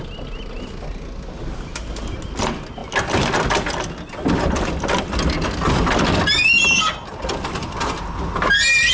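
Metal hand trucks and a truck liftgate clattering and knocking during unloading, with two short high squeals in the last three seconds.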